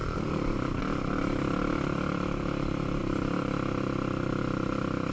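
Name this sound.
ATV engine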